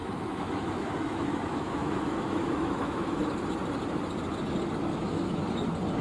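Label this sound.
electric locomotive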